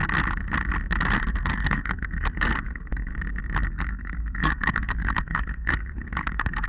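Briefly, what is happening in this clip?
Wind rushing over the microphone of a camera riding fast along a rough, stony dirt trail, with a constant clatter of rattles and knocks from the ride over rocks.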